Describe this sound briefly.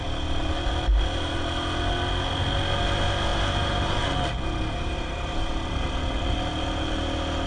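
Motor scooter engine running steadily while riding, over a heavy low rumble of wind on the microphone.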